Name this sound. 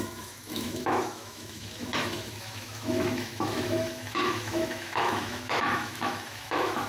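frying food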